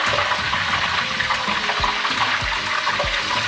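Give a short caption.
Butter sizzling in hot frying oil in a pan on a gas stove, a steady dense crackling hiss.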